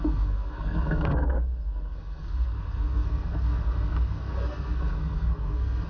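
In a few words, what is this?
sailboat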